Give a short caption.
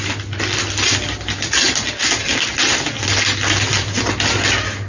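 A brown paper mailer envelope being torn open and handled.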